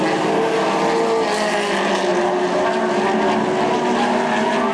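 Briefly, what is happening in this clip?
Pro Stock dirt-track race car engines racing at speed, several at once, their pitch rising and falling over and over as they lift and accelerate around the oval.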